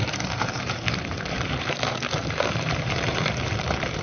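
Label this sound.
pouring water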